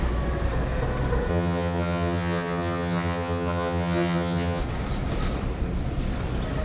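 Metal rasp scraping in repeated strokes across a plaster cast, smoothing off its high spots, over a steady low hum.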